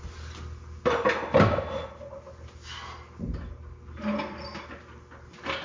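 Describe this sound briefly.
Scattered metal clunks and knocks from an Argo ATV's chain-drive running gear being worked with a long bar, as the axles are checked for bearing play.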